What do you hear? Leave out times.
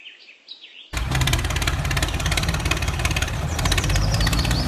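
Birds chirping softly.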